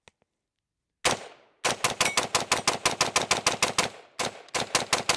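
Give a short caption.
PSA Sabre 15 AR-15 rifle in 5.56 fired semi-automatically as fast as the trigger can be pulled: a single shot.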